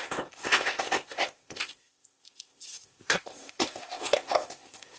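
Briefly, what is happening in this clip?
Scraping, clicking and rustling as the rim of a sealed food canister is worked open with a small flat tool.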